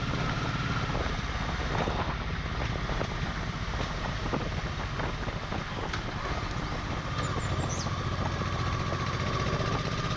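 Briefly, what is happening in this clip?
Honda Shadow Sabre's 1100 cc V-twin engine running steadily at road speed, with wind buffeting the microphone.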